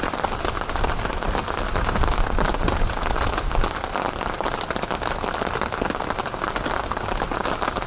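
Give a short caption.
Steady rain falling, with many scattered drops pattering.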